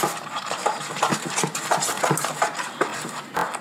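Homemade slime being kneaded and pulled by hand in a bowl, with irregular sticky clicks and squelches, several a second.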